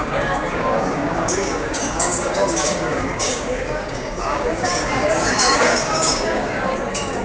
bologna, via mascarella 24, modo